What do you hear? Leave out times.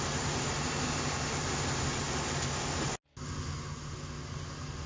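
Plasser & Theurer PLM 07-275 switch tamping machine running close by: its diesel engine runs loud and steady with a low hum.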